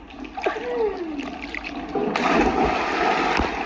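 A person jumps into a swimming pool: water splashing and churning close to the microphone, building up over the second half, with one sharp slap about three and a half seconds in.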